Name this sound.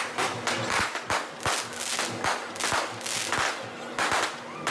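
fireworks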